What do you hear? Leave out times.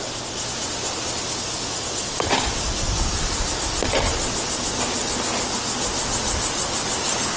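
Steady, high-pitched insect chorus, a fast pulsing chirr.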